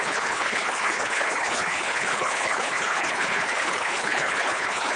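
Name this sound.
applause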